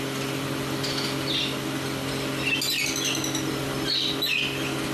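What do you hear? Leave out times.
Albino lovebirds chirping and chattering in shrill, high calls.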